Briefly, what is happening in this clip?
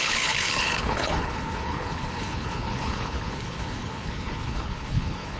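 Wind buffeting a bike-mounted camera's microphone on a moving road bike, with tyre noise on a concrete road.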